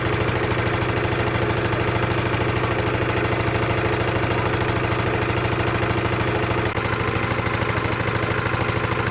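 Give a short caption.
Engine of a small wooden river ferry boat running steadily under way, heard from inside the boat with a fast, even chugging pulse.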